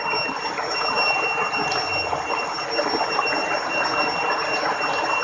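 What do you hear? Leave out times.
Shallow rocky stream running and splashing over stones, a steady noise of moving water, with a thin steady high-pitched whine over it.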